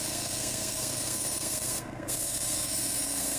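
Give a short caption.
Gravity-fed airbrush spraying thinned acrylic paint with the trigger pulled all the way open.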